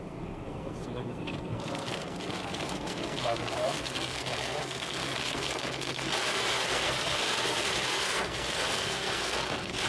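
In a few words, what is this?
rain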